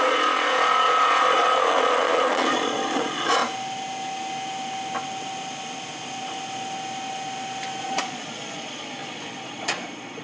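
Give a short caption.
Wood lathe motor running.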